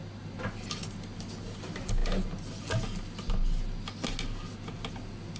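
Handling noise of small wires and a plastic fan connector being fiddled with on a desk: a scatter of light clicks and taps, with two heavier thumps a little over one and a half seconds in and just under three and a half seconds in. The fan itself is not running.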